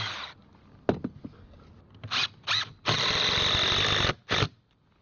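DeWalt cordless drill running briefly into composite decking trim, then a DeWalt impact driver driving a screw in several short bursts and one longer run of a bit over a second, with a steady high whine, pulling the mitered trim piece down flush.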